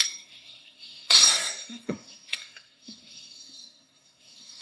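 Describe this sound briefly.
Steel hydraulic hose fittings and wrenches clinking and knocking as the hoses are threaded and tightened onto a hydraulic multi-coupler. The clinks are irregular.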